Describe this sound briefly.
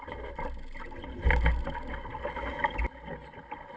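Water lapping and splashing against the hull of an Optimist sailing dinghy under way.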